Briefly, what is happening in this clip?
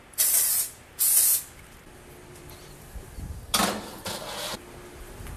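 Two short hissing sprays of cooking oil, misted over floured chicken drumsticks held about a foot away to help them crisp. Later, a few quieter clattering noises as the metal mesh crisper trays go onto the oven racks.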